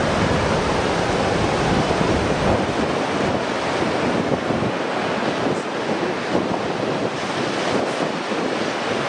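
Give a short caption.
Surf washing on a sandy beach, with wind buffeting the microphone.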